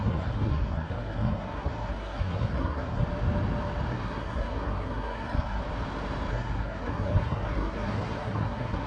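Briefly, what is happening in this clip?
British Rail Class 86 AC electric locomotive and its coaches rolling slowly through the station pointwork, wheels clattering over the rail joints.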